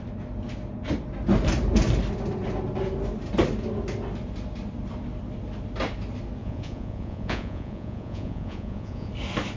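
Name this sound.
scrubbing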